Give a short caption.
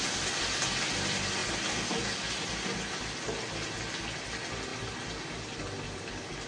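Green beans sizzling and steaming in a hot pan just after a little water has been added: a loud, steady hiss that slowly fades.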